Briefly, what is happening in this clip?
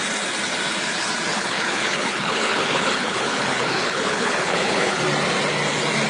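Engine and propeller of a model aerobatic plane held nose-up in a prop hang. It gives a steady, unbroken drone.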